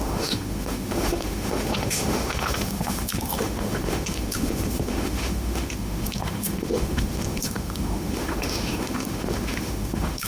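Close-miked mouth sounds of a woman eating a juicy pink grapefruit segment: soft wet smacks and small clicks of chewing, with one sharper click about ten seconds in.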